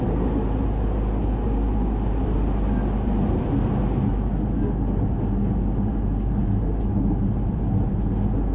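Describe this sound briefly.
Running noise of a 209 series electric commuter train heard from inside motor car MoHa 208-2103: a steady low hum under rolling noise from the wheels and rails.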